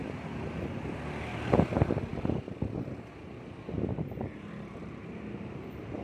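Riding a motorbike through street traffic: wind buffeting the microphone over the hum of the engine and passing vehicles, with a louder gust about one and a half seconds in.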